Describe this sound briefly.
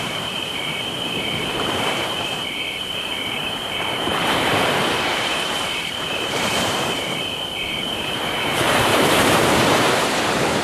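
Sea waves washing ashore.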